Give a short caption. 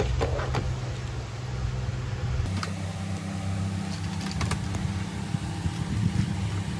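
A steady low hum with a few light clicks and taps as the plastic parts of a coffee grinder and drip coffee maker are handled.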